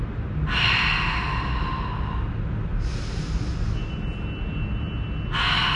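A woman's paced breathing in the Pilates Hundred: loud rushing breaths about half a second in and again near the end, with a fainter breath between them.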